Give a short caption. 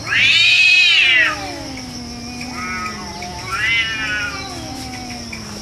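Two cats yowling at each other in a fight standoff.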